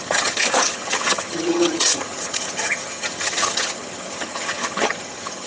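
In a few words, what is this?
flying insect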